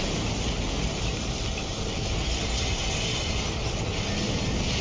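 Large fuel fire engulfing a car at a gas pump, burning with a loud, steady rushing noise.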